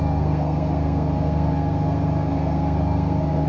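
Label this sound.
washing machine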